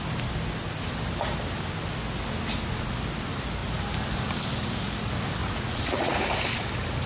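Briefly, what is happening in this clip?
Steady high-pitched chorus of insects with a faster pulsing chirp above it, from a summer yard.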